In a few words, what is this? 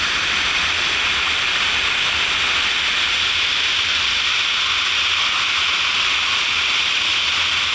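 wind noise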